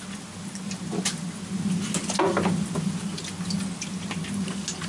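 Raccoons feeding on cookies on a wet wooden deck: scattered sharp clicks and taps, the loudest about two seconds in, over a steady low hum.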